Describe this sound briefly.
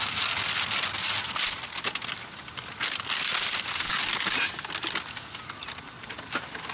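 Paper and plastic grocery bags rustling and crinkling in repeated stretches as they are handled and carried.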